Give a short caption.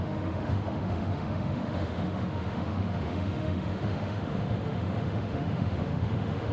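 Freight train passing close by.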